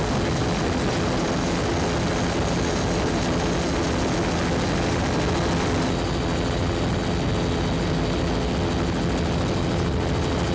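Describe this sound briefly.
Steady engine drone of the aircraft filming from above, a constant noise with a few steady hum tones.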